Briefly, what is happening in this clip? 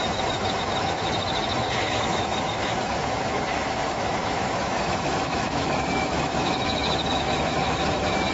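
Insects chirping in the grass: a steady high pulsing chorus with repeated spells of rapid trilling.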